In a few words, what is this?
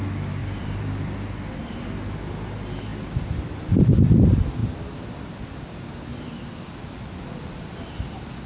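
cricket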